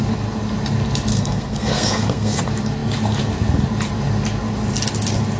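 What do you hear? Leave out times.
Close-up eating sounds: wet chewing and smacking of saucy glazed seafood.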